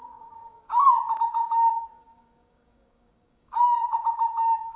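White zebra dove (perkutut) cooing: a soft coo, then two loud phrases about a second and nearly four seconds in, each a clear ringing note broken into a quick stuttering run of about five notes.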